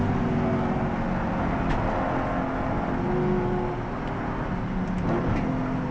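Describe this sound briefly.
Aston Martin GT4 race car's V8 engine at race pace, heard from inside the car: the revs climb and drop again and again through the gears.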